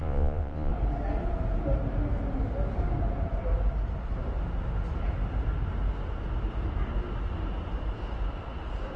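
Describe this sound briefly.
Subway train running, a steady low rumble.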